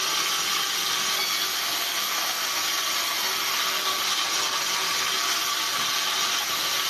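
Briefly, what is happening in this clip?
Sawmill band saw running steadily while its blade cuts through logs as they are fed past it.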